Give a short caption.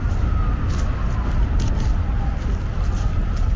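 Emergency vehicle siren wailing.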